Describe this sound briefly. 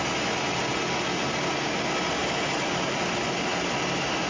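Giddings & Lewis vertical turning lathe running under power: a loud, steady mechanical hum and hiss with no knocks or changes.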